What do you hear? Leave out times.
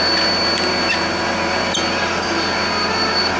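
Laser-level receiver on a grade rod sounding a steady high tone, which such receivers give when on grade.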